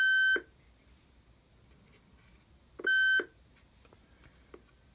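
Cobra 40 Plus CB radio's speaker giving a steady high-pitched squeal that cuts off about half a second in and sounds again briefly near the middle. It is a fault in the radio: it squeals even with no mic plugged in.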